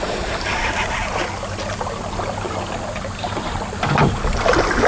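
Steady rush of river current and water around a small fishing boat, with one sharp thump about four seconds in as the landing net comes down toward the water.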